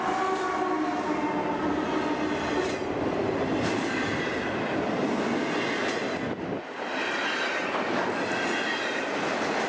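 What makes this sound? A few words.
freight train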